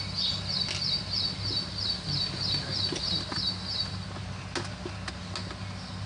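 A high, thin chirping call repeated evenly about three times a second over a steady low hum, pausing for a couple of seconds near the end, during which two light clicks sound.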